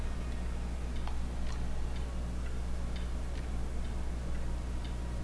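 Horror film soundtrack: a steady low drone with faint, regular ticks about twice a second.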